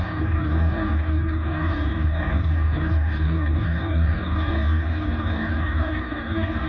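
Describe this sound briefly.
Vehicle engine running as it drives through snow, its pitch rising and falling again and again with speed, under a loud steady low rumble of wind on the exposed microphone.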